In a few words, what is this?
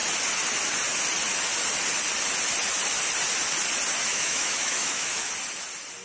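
pressure cooker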